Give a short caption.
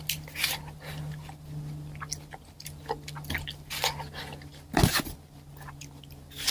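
Close-up chewing and crunching of frozen watermelon: scattered short crunches and wet clicks.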